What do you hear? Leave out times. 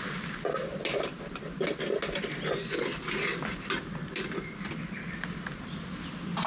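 Scattered sharp clinks and short rattles of metal camp gear as a small steel tabletop barbecue grill is set up and loaded with charcoal.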